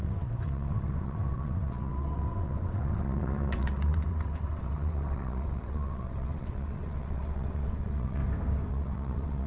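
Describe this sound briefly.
Steady low rumble of vehicle and road noise.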